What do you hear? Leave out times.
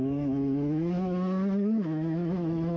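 Fantic 125 motocross bike's engine revving hard while riding, heard close from on board. Its pitch climbs and falls repeatedly.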